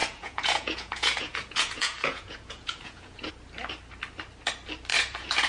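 Kitchen shears snipping through the shell of a cooked king crab leg: a run of irregular sharp snips and crackles.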